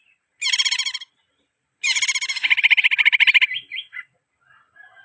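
Male green leafbird (cucak ijo) singing: a faint short phrase at the start, a loud run of rapid repeated notes about half a second in, then a longer loud run about two seconds in, trailing off into softer warbling near the end.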